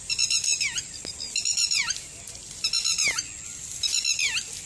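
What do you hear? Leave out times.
An animal calling over and over.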